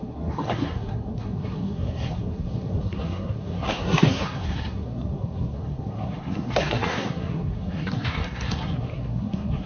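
Steady low outdoor rumble of wind and water, with a few short rustling scrapes, the loudest about three and a half seconds in and others near the end, as an angler works a rod with a fish on.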